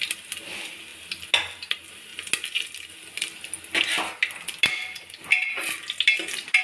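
Whole spices (cumin seeds, bay leaf, dried red chillies and whole garam masala) sizzling and crackling in hot oil in an aluminium pressure cooker, with many sharp pops. A spoon stirs them and knocks against the pot now and then. This is the tempering stage, where the whole spices crackle in the hot oil.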